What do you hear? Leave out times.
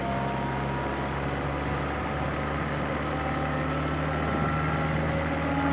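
Grove AMZ66 boom lift's Nissan A15 four-cylinder gas engine running steadily.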